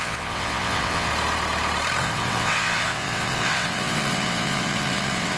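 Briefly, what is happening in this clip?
Ford 5610 tractor's four-cylinder diesel engine running.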